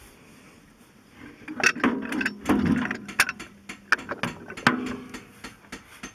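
Metal brake housing of an International 444 tractor being worked by hand onto the brake shaft: a busy run of clanks, knocks and scrapes starting about one and a half seconds in, then a few lighter clicks near the end.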